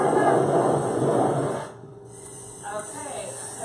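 Handheld kitchen blowtorch running with a steady, loud hiss that cuts off suddenly about two seconds in. Faint voices follow.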